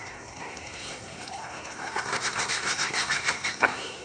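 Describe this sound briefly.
A kitchen knife sawing back and forth through a raw salmon fillet to cut it into portions, rasping against the fish and the cutting board in quick strokes. There are two spells of cutting.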